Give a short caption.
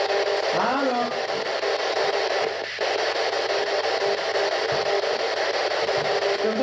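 P-SB11 spirit box sweeping through radio stations.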